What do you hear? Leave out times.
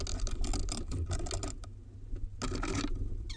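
A flock of ring-necked parakeets calling, with many rapid shrill screeches overlapping.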